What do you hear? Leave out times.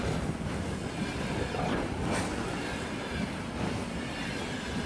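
Freight train's loaded container flatcars rolling past at speed, wheels clattering over the rail joints in a steady run of clacks.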